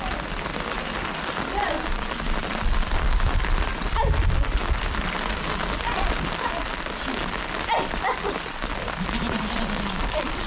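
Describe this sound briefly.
Steady rain falling and pattering on surfaces.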